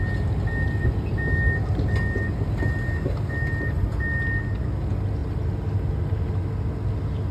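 Komatsu PC490HRD-11 high-reach demolition excavator's diesel engine running steadily, with a backup alarm beeping seven times at an even pace, a little more than once a second, stopping about four and a half seconds in.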